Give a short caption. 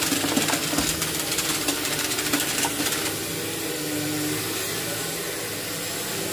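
Upright vacuum cleaner running over heavily soiled carpet, a steady motor hum under the hiss of its airflow.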